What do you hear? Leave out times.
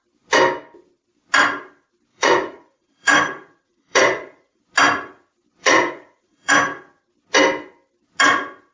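Ticking of a comtoise (French longcase pendulum) clock, repeating evenly at 70 beats a minute. Each tick is a short sharp click that dies away quickly, with silence between.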